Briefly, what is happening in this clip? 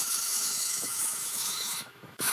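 Wood lathe turning, with a cutting tool working the spinning wood.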